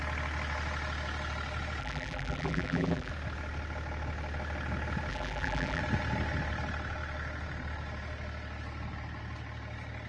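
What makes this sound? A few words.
car engine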